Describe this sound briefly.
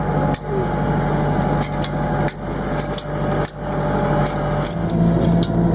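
Tractor-drawn 14-gripper transplanter at work.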